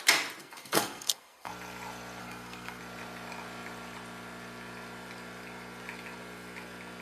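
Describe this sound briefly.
Ice cubes clattering into a glass cup.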